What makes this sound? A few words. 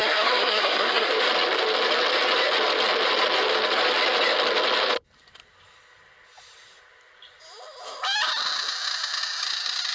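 frog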